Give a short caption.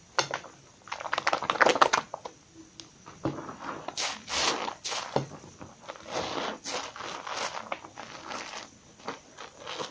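Hands lathering a slightly soaked bar of 72% laundry soap with a foam sponge.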